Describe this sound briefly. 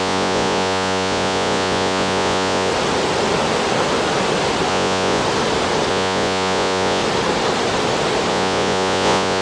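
Waterfall and rapids rushing with a steady, even roar of water.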